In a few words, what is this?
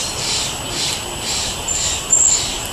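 songbird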